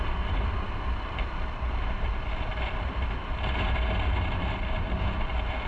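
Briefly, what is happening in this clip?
Motorcycle on the move.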